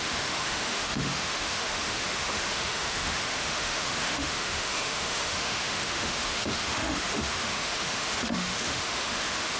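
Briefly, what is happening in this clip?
A curved hand pruning saw cutting through a thick green bamboo pole in fast back-and-forth strokes.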